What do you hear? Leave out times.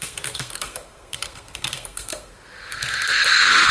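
Fingers typing on a laptop keyboard.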